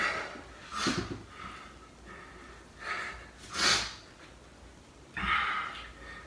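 A man breathing hard with exertion: about five short, noisy breaths in and out, a second or two apart.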